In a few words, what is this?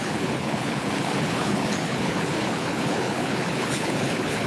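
surf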